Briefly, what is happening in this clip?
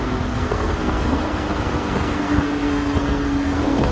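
Porsche 911 flat-six sports-car exhaust at freeway speed.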